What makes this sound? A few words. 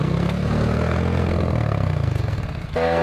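motorcycle engine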